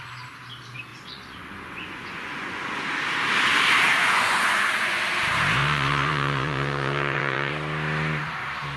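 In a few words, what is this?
car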